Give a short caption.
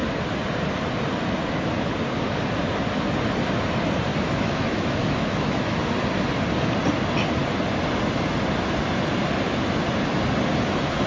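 Rushing roar of a breaking wave front surging up a river, steady and slowly growing louder.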